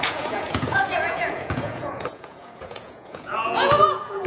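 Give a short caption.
Basketball bouncing on a gym court during play, a series of short thuds, over many indistinct voices of players and spectators echoing in a large gym.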